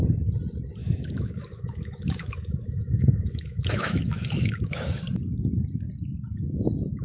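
Shallow water sloshing and splashing around a person wading and working in it, with a louder splash about three and a half seconds in.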